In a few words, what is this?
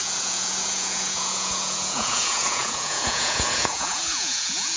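plasma cutter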